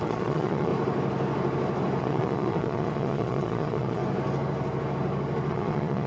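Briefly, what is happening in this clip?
Semi truck's diesel engine heard from inside the cab at highway speed: a steady low drone with road noise.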